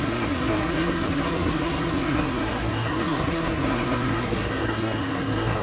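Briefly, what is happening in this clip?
John Deere tractor's diesel engine running steadily.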